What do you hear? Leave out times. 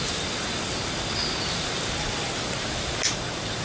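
Streamside outdoor ambience: a steady even hiss with two faint, high, steady tones.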